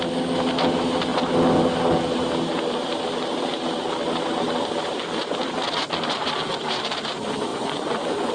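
Yamaha jet ski engine running steadily at cruising speed, about 35 mph, with wind rushing over the microphone and water hissing past the hull. The engine's note grows fainter about two seconds in as the craft eases off slightly.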